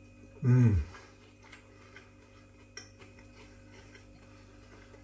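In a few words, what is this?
person eating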